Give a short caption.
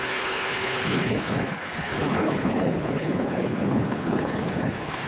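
Electric radio-controlled helicopter flying overhead.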